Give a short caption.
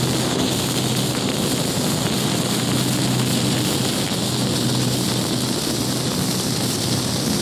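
Stormproof matches burning with a steady hissing sizzle and a few faint crackles.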